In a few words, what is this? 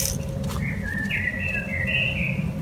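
bird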